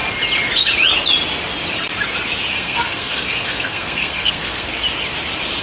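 Wild birds singing in a forest: a few clear, sweeping whistled phrases in the first second and a half, then fainter scattered chirps over a steady soft hiss of outdoor ambience.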